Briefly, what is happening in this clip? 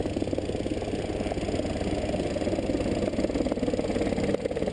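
Helicopter flying in and coming down to hover low overhead, growing louder.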